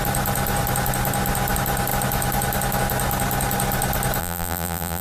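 Steady low electrical hum of the recording background, with a faint high ticking that repeats evenly several times a second. No sound from the explosion footage is heard.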